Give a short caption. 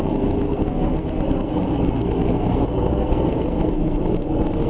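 Mercedes-Benz O 405 N2 city bus running, its rear engine and drivetrain heard from inside the rear of the passenger cabin as a steady drone with slightly drifting tones.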